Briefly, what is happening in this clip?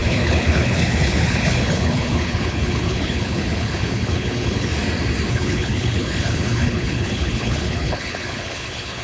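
Freight train of steel tank cars rolling past: a steady low rumble of wheels on rail.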